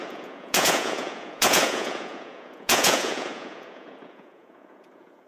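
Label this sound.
rifle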